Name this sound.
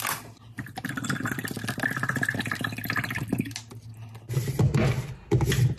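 pouring water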